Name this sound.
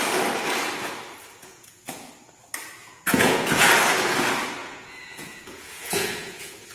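trowel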